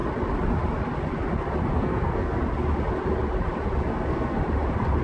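Steady low rumble of a car idling in stopped traffic, picked up from inside the cabin.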